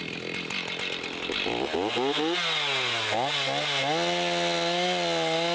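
Two-stroke chainsaw idling, then revved up about one and a half seconds in and cutting through a fallen tree limb. The engine pitch dips and climbs under load, holds high, then drops back toward idle near the end.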